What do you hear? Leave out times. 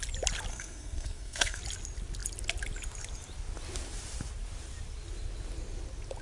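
Water splashing and sloshing at the bank.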